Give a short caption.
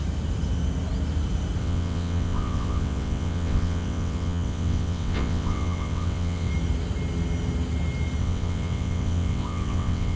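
Outdoor background: a steady low hum.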